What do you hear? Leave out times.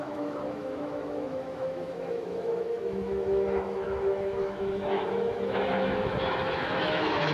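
Hawker Hunter F.58A jet flying past.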